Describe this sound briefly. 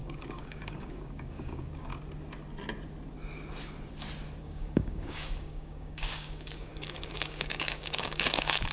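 Plastic twist-on wire connectors being worked loose and wires handled in a switch box: scattered small clicks and scrapes.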